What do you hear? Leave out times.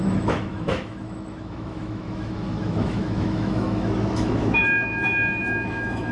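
Blackpool Flexity 2 tram running along the tramway, heard from inside: a steady low motor hum with clicks and clatter from the wheels over the track.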